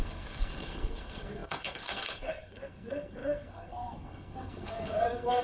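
Airsoft guns firing: a quick run of sharp pops about one and a half seconds in, followed by distant voices of players calling out.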